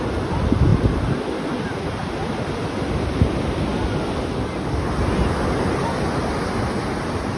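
Ocean surf breaking and washing up the sand in a steady rush, with a few low thumps of wind on the microphone about half a second in and near the end.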